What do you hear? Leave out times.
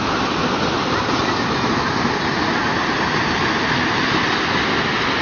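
Steady, loud rush of water pouring out of a concrete culvert and churning white over rocks.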